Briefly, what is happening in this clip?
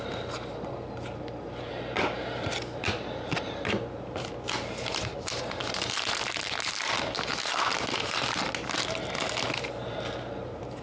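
Hands handling trading cards: scattered light taps and clicks as cards are moved and set down.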